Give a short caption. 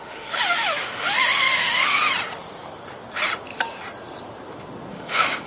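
Electric motor and gear drive of an RC rock crawler whining in repeated bursts as it is throttled on and off, the pitch rising and falling with speed.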